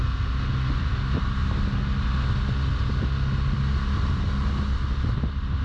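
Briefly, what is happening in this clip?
BMW R1200GS motorcycle on the move: steady engine and road noise with wind buffeting the microphone.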